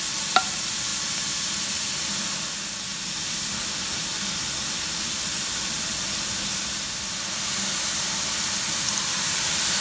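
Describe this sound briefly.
Grated beetroot sizzling in a hot nonstick frying pan, the sizzle starting sharply as the beetroot goes in, with a wooden spatula knocking against the pan as it stirs.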